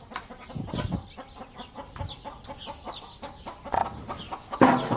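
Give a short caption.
Chickens clucking repeatedly.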